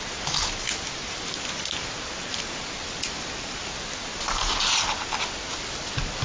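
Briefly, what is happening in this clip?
Small hard plastic RC crawler suspension parts and a screw clicking and rustling as they are handled and fitted by hand.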